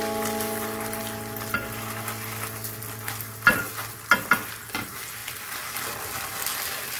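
Egg frying with a faint sizzle in an oiled rectangular nonstick tamagoyaki pan as the rolled omelette is turned with a spatula and chopsticks. A few sharp clicks of the utensils against the pan come around the middle.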